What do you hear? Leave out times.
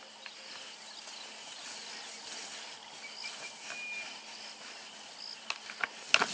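Insects chirring steadily in the bush, broken by a few sharp knocks from two bushbuck rams fighting with locked horns.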